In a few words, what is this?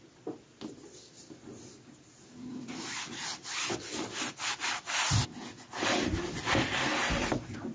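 leather rubbing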